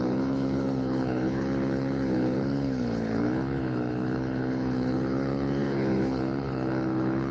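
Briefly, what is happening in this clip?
Snowmobile engine running hard at high revs, its pitch swinging up and down with the throttle.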